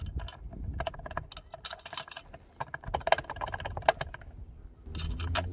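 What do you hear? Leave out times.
Light metallic clicks and clinks of a bolt and nut being fitted by hand into an aluminium awning bracket on a unistrut roof rail, scattered irregularly over a low rumble.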